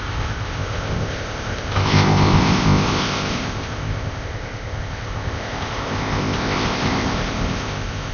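Sea waves and wind on an outdoor microphone: a steady rushing hiss that swells twice, about one and a half seconds in and again about six and a half seconds in.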